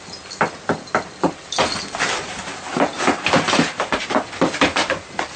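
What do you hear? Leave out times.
Kitten scrambling and pouncing in a cardboard box.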